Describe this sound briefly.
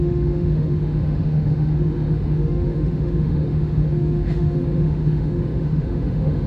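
Jet airliner cabin noise from a window seat over the wing of an Airbus A319-115: the CFM56 engines running with a steady hum over a low rumble.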